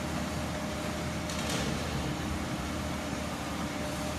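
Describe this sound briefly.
Junjin truck-mounted concrete boom pump running steadily, its diesel engine drone carrying a steady higher whine.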